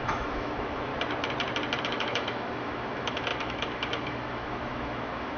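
A hand ratchet wrench clicking in two quick bursts of about a second each, some ten clicks a second, after a single sharp clack near the start.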